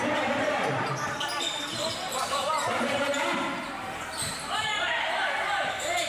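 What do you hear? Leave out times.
Basketball bouncing on a court during play, mixed with shouting from players and onlookers, echoing in a large covered hall.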